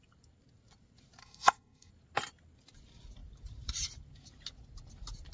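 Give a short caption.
Knife cutting a red onion on a plastic cutting board.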